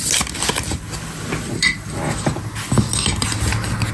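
Trading card being slid into a rigid plastic top loader: faint scrapes and a few light ticks of card and plastic rubbing together.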